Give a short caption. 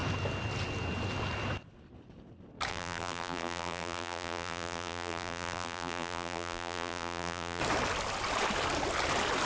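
Open sea water lapping and sloshing in small waves, with frequent irregular splashes.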